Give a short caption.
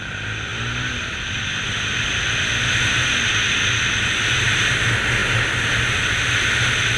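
Bajaj Pulsar 200 NS motorcycle's single-cylinder engine idling steadily.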